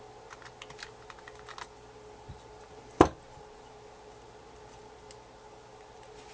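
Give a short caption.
Small scattered clicks and taps of a precision screwdriver, tiny screws and parts being handled on the opened iPhone 3GS.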